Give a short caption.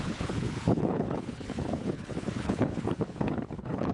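Strong storm wind gusting across the camera microphone.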